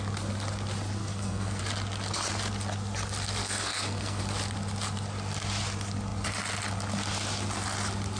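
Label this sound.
plastic sheet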